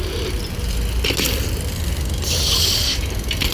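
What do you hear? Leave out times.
BMX bikes rolling over a concrete skate park, with a steady low rumble.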